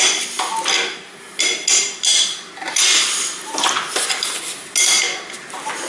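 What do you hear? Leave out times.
Metal hand tools clinking and clattering against each other and the engine, in irregular sharp knocks and scrapes.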